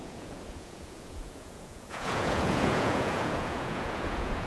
Kilkeel Beach
Really close to the waves